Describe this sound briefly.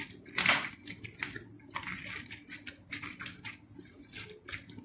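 Wooden spoon mixing torn rotis into wet curry in a large metal pan: irregular wet stirring and mashing, with scrapes and knocks of the spoon against the metal.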